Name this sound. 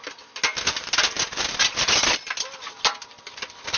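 windshield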